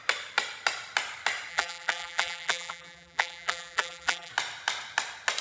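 Hammer striking a chisel in quick, steady blows, about three a second, chipping a glued-down strip of solid hardwood flooring loose from the concrete slab beneath.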